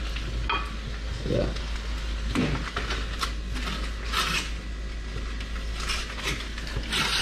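Kitchen tongs clink sharply against a plate about a second in, with a brief ring, as a piece of cooked fish is set down. Softer scrapes and rustles of handling follow, more of them near the end, over a steady low hum.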